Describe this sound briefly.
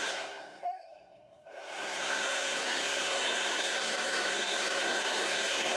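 Hand-held hair dryer blowing on wet alcohol ink to dry it. It runs in two goes.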